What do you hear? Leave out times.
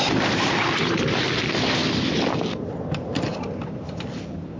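Camping gear being handled and set up.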